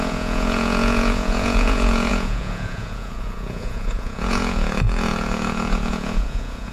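Yamaha dirt bike engine running on the throttle, easing off about two and a half seconds in and pulling again in the second half, with one sharp knock about four and a half seconds in. A steady low wind rumble on the helmet microphone lies under it.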